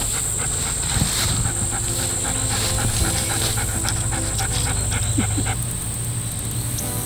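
German Shepherd panting in quick, even breaths, which stop about five and a half seconds in.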